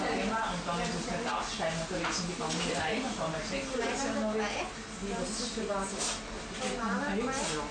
Sackstraße, Graz - cafe, konditorai König, Graz